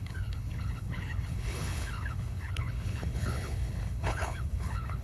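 A flock of birds calling over and over in short, scattered calls, over a steady low rumble of wind on the microphone, with one sharp click about three seconds in.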